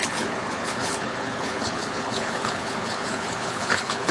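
A steady mechanical rushing noise, with a few light clicks near the end from the knife against the chicken and the cutting board.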